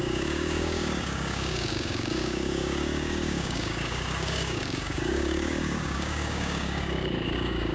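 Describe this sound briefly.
Dirt bike engine heard up close from on board, rising and falling in pitch as the throttle is opened and closed several times while riding, with rattling from the bike.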